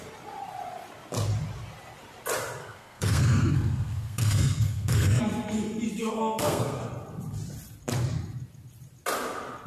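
Basketball bouncing on a hardwood gym floor: a string of irregularly spaced thuds, each echoing in the large hall.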